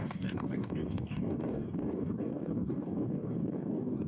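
Wind buffeting the camera microphone in a steady low rumble, with scattered short clicks and voices of players and onlookers in the background, clearest in the first second or so.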